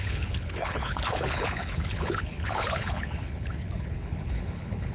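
Hands splashing and sloshing through shallow floodwater while feeling for fish in the mud and grass, with a couple of sharper splashes about a second in and near three seconds, over a steady low rumble.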